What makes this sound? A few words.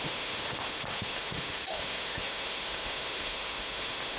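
frying vegetables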